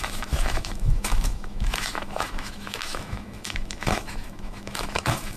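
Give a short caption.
Plastic MRE accessory packet being torn open and its contents rustled and crinkled by hand: an irregular crackling with a couple of sharper snaps late on.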